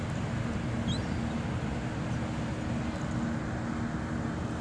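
Steady low engine drone with rough rumbling underneath, as of wind on the microphone. A short high chirp sounds about half a second in.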